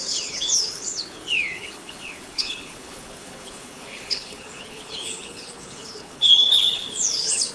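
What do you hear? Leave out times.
Rats squeaking.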